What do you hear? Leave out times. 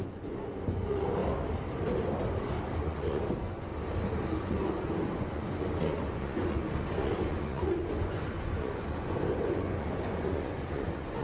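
Tasrail container freight train's flat wagons rolling past close by: a steady, loud rumble of steel wheels on the rails with occasional clicks over the rail joints.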